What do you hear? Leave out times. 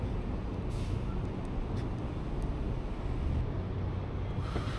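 City street traffic with a heavy vehicle's engine running as a steady low rumble.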